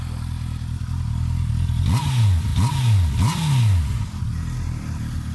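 2019 Honda CB650R's inline-four engine idling, then revved three times in quick succession about one and a half seconds in, each rev rising and dropping back, before settling back to idle.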